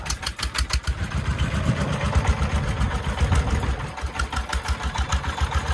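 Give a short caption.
Công nông three-wheeled farm truck's single-cylinder diesel engine running under load, an even, rapid train of firing beats, as the soil-laden dump truck drives over rubble.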